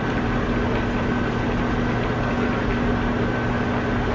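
Steady kitchen background hum with an even hiss over it, while a pot of ziti pasta boils on the electric stove.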